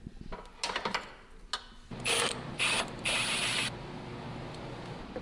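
Cordless power tool run in three short bursts, spinning out the oil cooler's mounting bolts, after a few clicks and clanks of tools and parts being handled. A single knock near the end.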